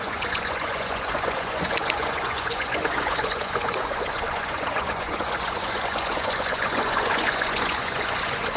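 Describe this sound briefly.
Muddy rainwater runoff rushing down a small earthen gully and pouring over a drop in a steady, splashing rush.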